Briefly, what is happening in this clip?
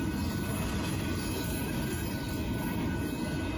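Double-stack intermodal container cars rolling past at speed: a loud, steady rumble of steel wheels on rail.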